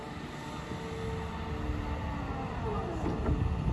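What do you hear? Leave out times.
2015 Caterpillar M318F wheeled excavator running, its diesel engine and hydraulics working as the boom, stick and bucket are moved, with a steady whine that breaks off and returns.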